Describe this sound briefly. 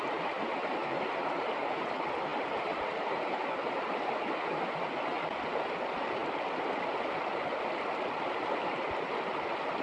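Flowing river water: a steady, even rush.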